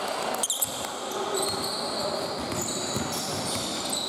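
Basketball being played in a sports hall: sneakers squeaking on the court floor, running footsteps and the ball bouncing, echoing in the large hall.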